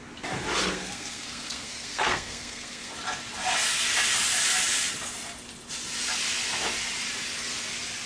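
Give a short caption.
Broiled steak sizzling in a hot grill pan on the stovetop.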